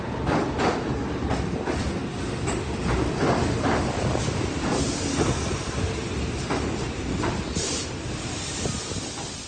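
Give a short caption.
Pullman-Standard R46 subway train approaching and pulling into the station.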